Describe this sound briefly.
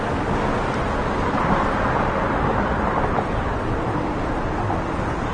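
Steady outdoor urban ambience: a dense, even wash of noise like street traffic, with no distinct events.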